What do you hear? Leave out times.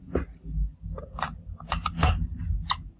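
Handling sounds while a Redmi Note 7 Pro is taken apart.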